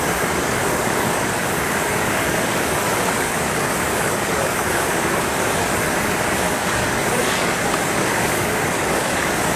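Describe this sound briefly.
Steady outdoor background noise, an even rushing hiss at a constant level, with faint distant voices now and then.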